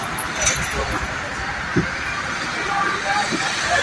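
Indistinct voices over a steady background hiss, with one short knock about halfway through.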